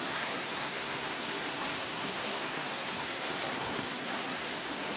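Steady rush of water pouring over small limestone cascades between river pools, with faint voices of bathers over it.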